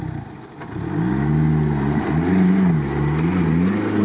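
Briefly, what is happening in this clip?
Toyota Land Cruiser 70-series 4x4 engine revving under load as it drives through grassy ruts.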